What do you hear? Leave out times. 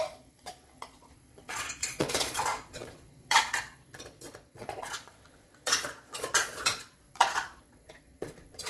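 Plastic measuring cups clacking and clattering as they are sorted and nested back into sets, with other kitchen utensils rattling in a cardboard box: irregular clicks and clatters throughout.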